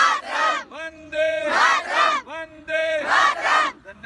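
Group of boys and men chanting a slogan in call and response: a single held call is answered each time by a loud shout from the whole group, about three times in a row.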